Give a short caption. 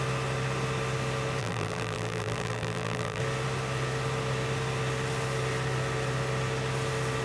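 Steady drone of a tractor engine driving a McConnel PA7700T reach-arm flail mower and its hydraulically driven Multicut 1200 flail rotor while mowing, heard from inside the cab.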